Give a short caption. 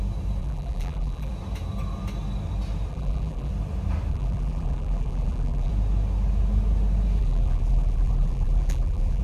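Railway station ambience.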